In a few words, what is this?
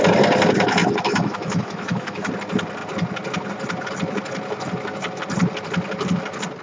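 sewing machine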